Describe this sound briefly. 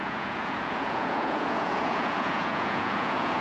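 Steady road traffic.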